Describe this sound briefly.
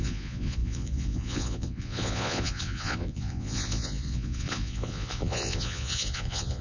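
Camp-cooking handling noises.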